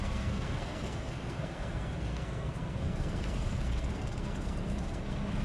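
Boat engine running steadily with a low hum, with propeller wash churning the water astern.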